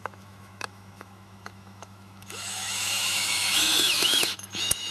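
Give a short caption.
Ryobi cordless drill screwing a large plastic screw-in ground peg into turf through an aluminium awning foot plate.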